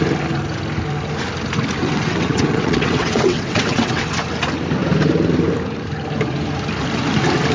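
Boat motor running steadily at trolling speed, with water washing along the hull. A single sharp knock about three and a half seconds in.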